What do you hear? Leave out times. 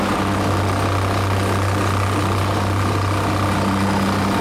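Plate compactor running steadily as it is pushed over concrete pavers, its engine and vibrating plate making a constant low hum as it works joint sand into the paver joints.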